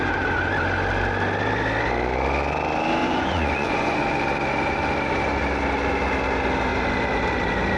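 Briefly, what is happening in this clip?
Triumph Tiger 800XC's inline three-cylinder engine under way, over rushing wind.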